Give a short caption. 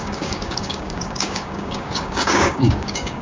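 Eating at a table: flat rice noodles slurped from a metal bowl in a few short noisy bursts, with small clicks of chopsticks and a spoon against the bowl and cups in between.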